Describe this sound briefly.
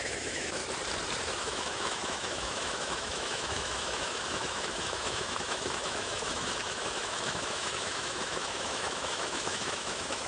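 Water gushing steadily from an irrigation pump outlet and rushing along a dirt channel.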